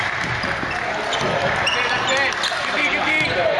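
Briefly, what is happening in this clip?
A basketball bouncing on a wooden gym floor as it is dribbled during play, among the overlapping voices of players and onlookers echoing in a large hall.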